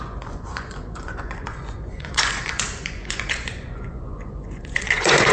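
Hard plastic of a Mini Brands toy capsule crinkling, clicking and scraping as it is handled and pried apart, in a few short bursts, with one louder sharp plastic clack and rustle near the end.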